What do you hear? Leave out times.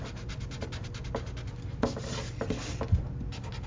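Felt-tip markers stroking across paper in quick, irregular strokes, with a few light taps.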